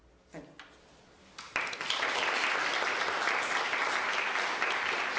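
Audience applauding, breaking out suddenly a little under two seconds in and then holding steady.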